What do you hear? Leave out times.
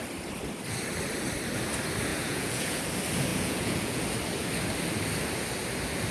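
Surf washing steadily on a sandy beach, with wind rumbling on the microphone.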